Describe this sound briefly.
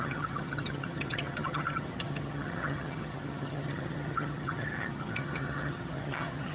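A thin wooden stick stirring watered-down white glue in a small ceramic bowl.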